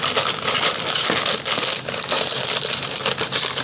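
Clear plastic packaging around a cross-stitch chart crinkling as it is handled and turned, a dense run of irregular crackles.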